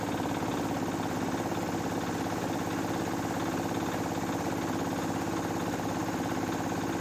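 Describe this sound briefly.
Old 8 hp diesel engine of a rice mill being started.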